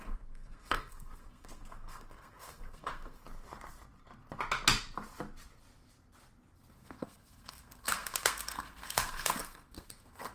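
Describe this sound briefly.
Plastic wrapping crinkling and tearing and cardboard rustling as a sealed trading-card box is unwrapped and opened, in irregular bursts with a few sharp taps and clicks.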